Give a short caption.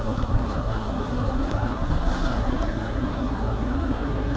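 Mercedes-Benz Citaro city bus standing with its engine idling, a steady low rumble with a constant hum over it. Three short hisses break through.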